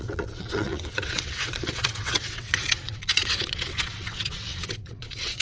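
Paper rustling and scraping in short irregular scratches as a strip of orange paper is slid over and under the slits of a black paper loom and pushed into place, over a faint steady low hum.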